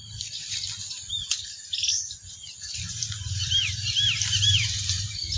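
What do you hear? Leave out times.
Birds chirping: scattered short calls.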